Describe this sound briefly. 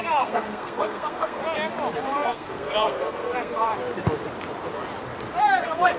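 Distant shouts and calls from players and spectators across an open soccer field, several voices overlapping and rising and falling, with no close voice.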